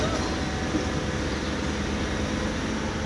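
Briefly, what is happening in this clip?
Tracked hydraulic excavator's diesel engine running steadily while it handles a large fuel tank, with a few sharp metallic knocks.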